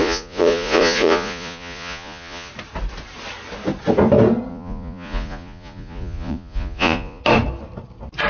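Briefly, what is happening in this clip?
Scattered knocks, clatters and scrapes of work by hand: a long wooden plank being picked up and set down on a brick and concrete stove top, with things handled around it on a wooden floor.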